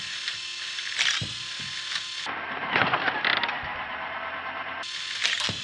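Lego Technic launcher mechanism clicking and ratcheting as its plastic gears feed and fire Hot Wheels cars, with repeated sharp clicks, often two close together.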